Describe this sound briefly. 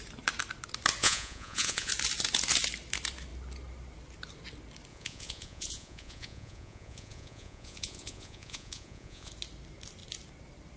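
Deep-fried scorpion crunching and crackling.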